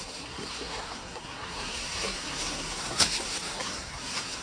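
Thin plastic bag crinkling and rustling as it is handled and pulled open, with one sharp crackle a little past three seconds, over low wind rumble on the microphone.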